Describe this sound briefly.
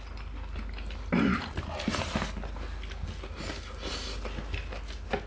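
Close-miked eating by hand: fingers mixing rice and curry on plates, with chewing and mouth smacks heard as a steady run of short wet clicks and squishes.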